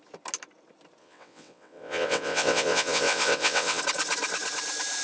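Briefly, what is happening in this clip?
Hand tools working spruce.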